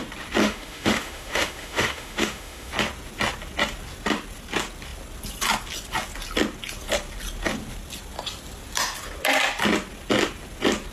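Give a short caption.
Hard clear ice being bitten and chewed.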